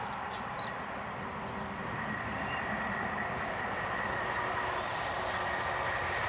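Three-cylinder LNER Peppercorn A1 Pacific steam locomotive 60163 Tornado approaching tender-first with its train. Its running noise grows steadily louder, rising most toward the end.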